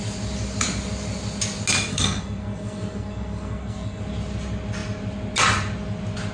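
A loose pane of window glass clinking and knocking against the concrete floor and nails as it is handled: four sharp hits, the loudest near the end, over a steady low hum.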